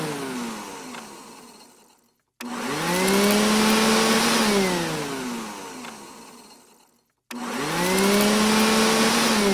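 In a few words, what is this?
robot vacuum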